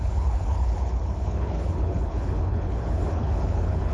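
Theme-park simulated earthquake effects: a loud, continuous deep rumble.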